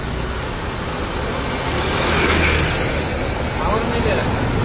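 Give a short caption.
Electric hydraulic power pack running steadily, its pump driving a hydraulic cylinder's rod in and out, over a background of traffic and voices.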